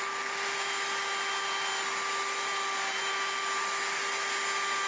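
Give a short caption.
Handheld router motor running steadily at high speed with a constant whine, its bit taking a shallow cut in a disc blank as the disc is rotated under it to rout a concave dish.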